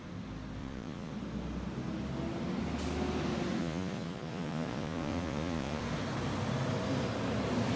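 Street traffic: a motor vehicle drives past, its engine and road noise swelling from about one and a half seconds in and easing off near the end.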